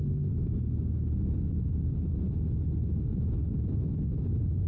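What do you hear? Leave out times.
Honda NC750X parallel-twin engine running under way with a steady low rumble of wind and road, heard from the rider's seat.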